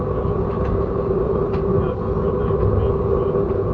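Train running: a steady low rumble with a steady droning hum.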